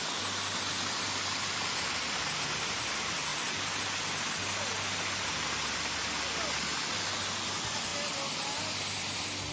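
Small waterfalls on a rocky creek pouring over stone ledges: a steady rush of falling water.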